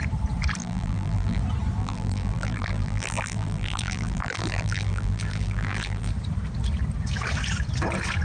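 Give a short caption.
Shallow muddy water sloshing and splashing as a metal bowl scoops and tosses water and hands work in the mud, with trickling between.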